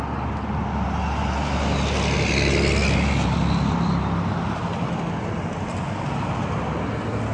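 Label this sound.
vehicle engine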